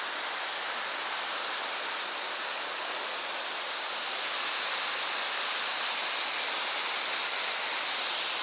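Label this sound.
river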